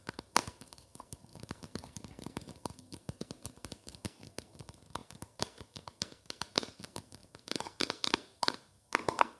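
Fingertips and nails tapping and scratching a small clear plastic container in quick irregular taps, with louder bursts of plastic crinkling around eight and nine seconds in.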